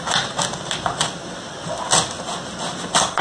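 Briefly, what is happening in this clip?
Kitchen knife slicing down through a raw head of cauliflower.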